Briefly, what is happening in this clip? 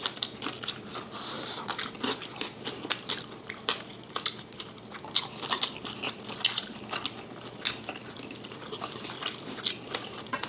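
Close-miked eating: irregular sharp clicks of chewing and lip smacks while food is eaten by hand, with fingers picking at the food on the table.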